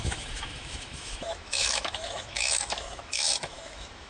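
Ratchet wrench on a 32 mm socket and extension clicking in three short runs, a little under a second apart, as the refitted oil filter housing cap is tightened down.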